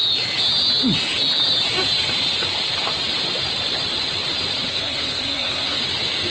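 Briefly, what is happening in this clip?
Shallow river flowing over a riffle under a steady high hiss.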